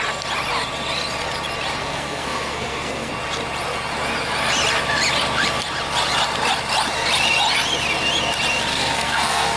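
1/10-scale 4WD RC buggies racing: the high whine of their motors rises and falls as they accelerate and slow through the turns, over a steady low hum.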